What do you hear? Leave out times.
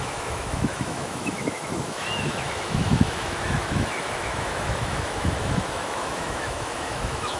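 Wind buffeting the microphone in irregular gusts, with short bird calls scattered through.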